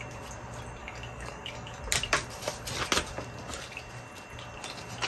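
Crackly rustling of plastic binder sleeves and paper being handled, in a burst of short crinkles a little over one and a half seconds in and a shorter one about four and a half seconds in, over a faint low hum.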